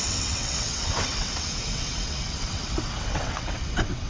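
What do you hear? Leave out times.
Lennox Merit 14HPX heat pump outdoor unit running in heat mode just after a defrost cycle, steaming off its coil, with a steady running noise from the fan and compressor.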